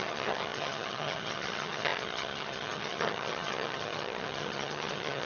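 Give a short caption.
Ward No. 7 combination turret lathe running under power with no cut being made: a steady mechanical clatter, with a few sharp clicks standing out now and then.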